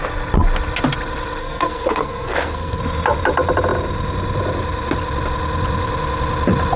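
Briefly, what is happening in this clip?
Boat motor running steadily with a constant hum, with scattered knocks and clatter of gear in the boat.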